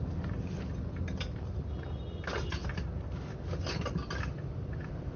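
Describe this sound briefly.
Steel parts of a homemade coil-spring compressor clinking and knocking together as they are handled and fitted.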